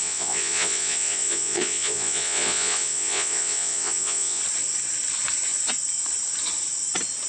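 Steady high-pitched insect drone, with scattered small knocks and rustles and one sharp knock about one and a half seconds in.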